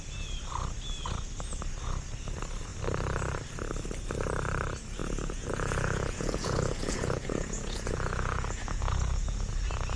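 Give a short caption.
Orange tabby cat purring close by.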